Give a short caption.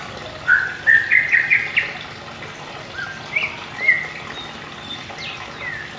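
White-rumped shama calling in ngeriwik fashion: scattered short chirps and brief whistled notes with gaps between them.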